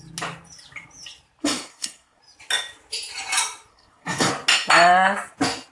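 A metal spoon clinking and scraping against bowls and a plastic sieve in short, irregular clatters while coconut milk is squeezed and strained. About four and a half seconds in there is a loud call that falls in pitch.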